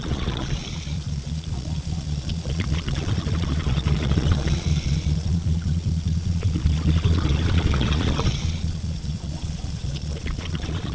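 Underwater sound of a scuba diver: a steady low rumble full of bubble crackle, with a hissing swell of exhaled regulator bubbles every few seconds.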